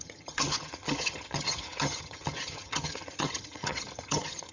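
Metal spoon stirring thick, cooked-down quince paste in a stainless steel pot: a run of irregular clacks and scrapes, about two a second, as the spoon knocks the pot and works through the sticky paste.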